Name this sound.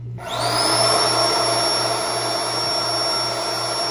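air pump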